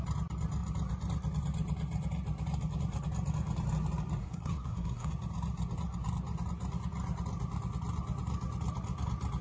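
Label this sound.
car engine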